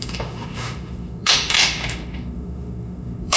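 Click-type torque wrench releasing on Jeep 4.0 main bearing cap bolts: sharp metallic clicks in two pairs, about 1.3 s in and again near the end, each marking a bolt reaching its torque setting.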